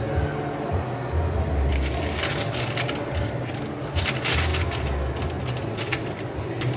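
Crinkly rustling and light clicks of paper liner sheets being handled and lifted in a box of chocolates, coming in irregular clusters from about one and a half seconds in.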